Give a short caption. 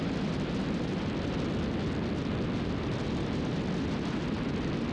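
Steady rush of wind and airflow over a wing-mounted action camera on a Cessna 152, with the plane's four-cylinder engine and propeller droning underneath.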